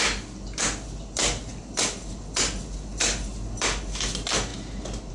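Tarot deck being shuffled by hand, the cards slapping together in a sharp click a little under twice a second, about eight strokes, growing weaker near the end.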